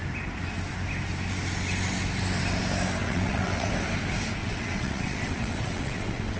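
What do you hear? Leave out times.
Steady drone of a nearby motor-vehicle engine running.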